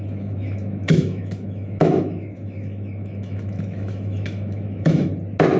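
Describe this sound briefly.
Meat cleaver chopping through raw chicken onto a plastic cutting board. There are five sharp chops.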